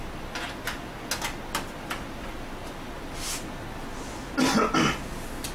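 A few light clicks and taps from hands at an open desktop PC, then, about four and a half seconds in, a person coughs three times in quick succession. The coughs are the loudest sound.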